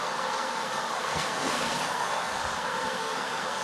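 Steady, even hiss of room tone with no distinct events.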